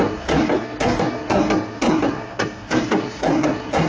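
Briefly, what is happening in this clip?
Small hammer tapping down a dent in a car's sheet-metal roof edge in paintless dent repair.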